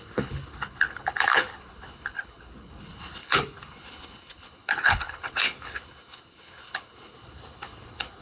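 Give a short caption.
Scattered clicks and clacks of a Smith & Wesson M&P 15-22 rifle being handled as its magazine is seated.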